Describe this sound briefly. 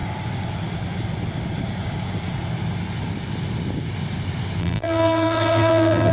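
Diesel-hauled freight train running steadily with a low engine hum.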